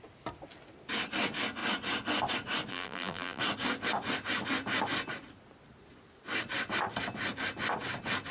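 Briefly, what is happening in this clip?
Hand saw cutting wood in quick, even back-and-forth strokes, in three bouts.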